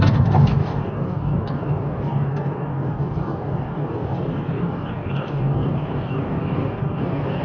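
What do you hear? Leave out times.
Car driving on a paved road, heard from inside the cabin: a steady low drone of engine and tyre noise with scattered light clicks and rattles.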